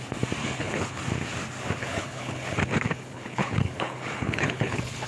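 Whiteboard being wiped clean: irregular rubbing and light knocks against the board, over a steady low hum.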